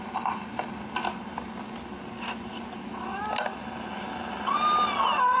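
A cat's chirps and meow playing through a laptop's speakers, from a video of a mother Bengal cat talking to her kitten. There is a short rising chirp about three seconds in, then a longer meow near the end that is the loudest sound, with a few faint taps earlier.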